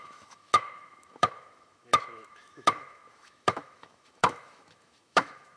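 A wooden stake being pounded into the ground with a short length of log used as a mallet: about ten sharp knocks, roughly three every two seconds and slowing a little, each with a brief hollow ringing tone.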